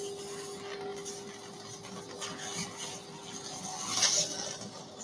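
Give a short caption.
Surgical suction tip drawing blood and fluid from a dog's nasal wound.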